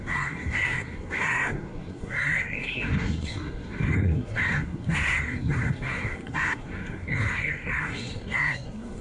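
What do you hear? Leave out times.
Crows cawing amid the chirping of small birds, over many sharp taps as a house crow's beak pecks grain off a concrete floor.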